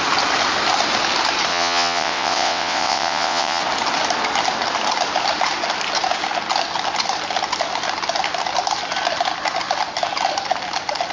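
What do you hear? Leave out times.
Many overlapping hoofbeats of a mounted troop of Household Cavalry horses clip-clopping on a tarmac road.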